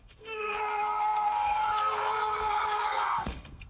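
A person screaming: one long, loud, steady scream that holds its pitch for about three seconds, then slides sharply down and breaks off.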